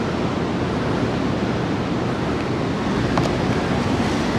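Steady rushing outdoor city-street noise, with a few short sharp clicks about three seconds in and near the end.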